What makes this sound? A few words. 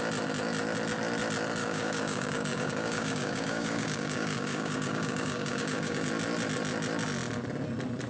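motorcycle engine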